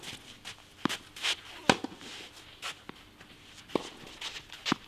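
Footsteps and shoe scuffs on a tennis court surface: irregular sharp steps and short scrapes, roughly one every second.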